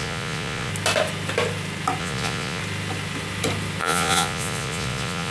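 Spatula stirring nuts roasting in ghee in a non-stick kadhai: several sharp scrapes and knocks against the pan over a faint sizzle of the ghee, with a steady low hum underneath.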